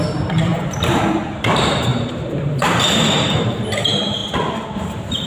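Badminton rackets striking the shuttlecock in a fast doubles rally: four sharp hits a little over a second apart, echoing in the sports hall. Short high squeaks of shoes on the court fall between the hits.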